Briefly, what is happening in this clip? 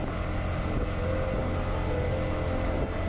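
Steady engine and road noise of a vehicle cruising along a highway, a constant low rumble with some wind noise on the microphone.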